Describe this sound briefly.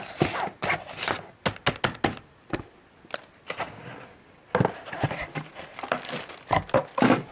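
Paper, plastic and cardboard packaging being handled, rustling and crinkling, with many sharp clicks and taps.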